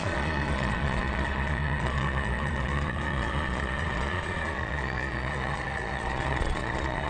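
Sportbike engine running steadily at speed on a race track, heard from a camera mounted on the bike's tail.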